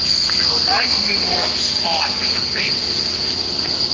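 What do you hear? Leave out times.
A steady, high-pitched insect chorus runs throughout.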